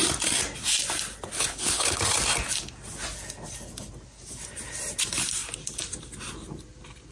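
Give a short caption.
Hands handling a taped cardboard shipping box and a pair of scissors.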